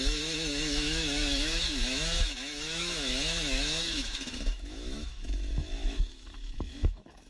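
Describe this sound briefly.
A KTM EXC 250 two-stroke enduro motorcycle's engine revving hard, its pitch rising and falling quickly as the throttle is opened and shut under load.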